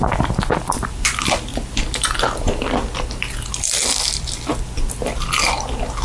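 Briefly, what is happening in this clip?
Biting and chewing Portuguese egg tarts (nata), their flaky pastry shells crunching in a steady run of small crackles.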